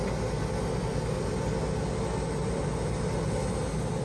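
Laser cutter running while it cuts pre-taped acrylic: a steady rush of air from its exhaust blower and air assist over a low hum.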